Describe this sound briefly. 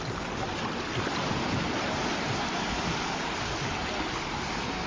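Small sea waves washing in over the sand and around bare feet in the shallows, a steady rush of surf.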